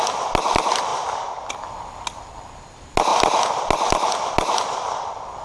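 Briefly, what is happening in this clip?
9mm semi-automatic pistol firing 115-grain steel-cased ammunition in two rapid strings of about six and about five shots.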